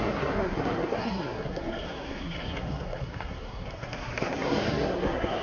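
Sea waves washing and splashing against shoreline rocks, surging at the start and again about four and a half seconds in, with wind on the microphone.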